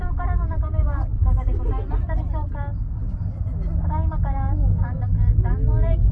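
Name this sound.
cable car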